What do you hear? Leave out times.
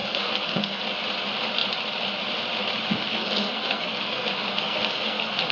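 Motorised Mould King 11012 brick-built roller coaster running: a steady rattle of its motor drive and plastic cars on the track.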